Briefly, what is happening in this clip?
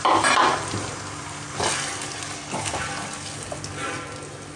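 Boiled urad dal and kidney beans being stirred into hot tomato-cream masala in a non-stick kadhai with a wooden spatula: a low sizzle with scraping strokes against the pan.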